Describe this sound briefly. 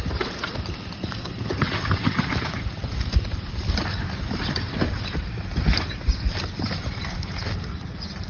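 Irregular footsteps scuffing and knocking on an asphalt-shingle roof, over a low steady rumble.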